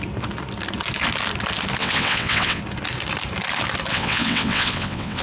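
Plastic packaging bag crinkling and crackling as it is pulled open and handled, starting about half a second in.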